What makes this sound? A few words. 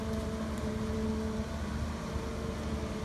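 forage harvester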